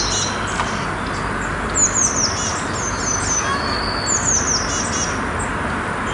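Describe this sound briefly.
Small songbirds singing.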